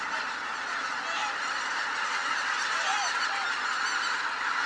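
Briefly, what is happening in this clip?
A large flock of greater white-fronted geese in flight, calling in a dense, continuous chorus of honks.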